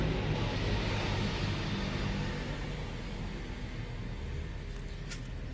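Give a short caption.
A passing motor vehicle.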